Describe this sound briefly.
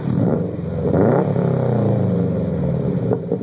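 2012 Subaru WRX's turbocharged 2.5-litre flat-four running through a custom 3-inch straight-pipe exhaust.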